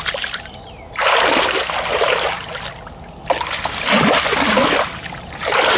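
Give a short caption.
Bare feet stomping and churning a shallow muddy puddle: irregular bursts of splashing and sloshing water.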